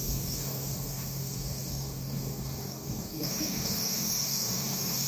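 Steady high-pitched insect chorus that gets suddenly louder about three seconds in, over a low steady hum.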